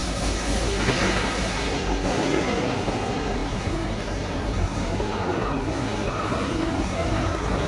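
Steady low rumble and hiss of background machinery, with a faint thin high tone coming and going over the last few seconds.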